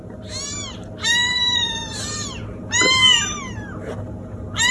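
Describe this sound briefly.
Kittens mewing repeatedly: about eight short, high-pitched mews, each rising and falling.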